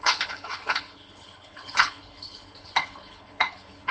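Steel spoon stirring thick gram-flour batter in a glass bowl, clinking against the glass about once a second.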